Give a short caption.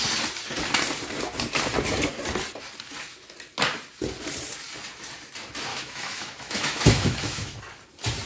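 Plastic wrapping crinkling and cardboard packaging rustling as they are handled.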